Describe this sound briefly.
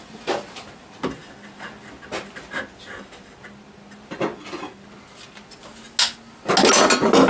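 Scattered clanks and knocks of a spanner and metal arm pieces being handled on a wooden workbench.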